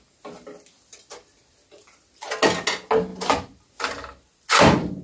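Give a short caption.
Irregular knocks and clatter of tools and sheet-metal parts being handled.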